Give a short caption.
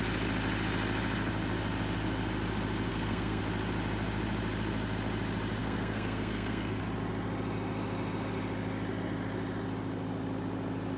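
A low steady hum with a few faint clicks.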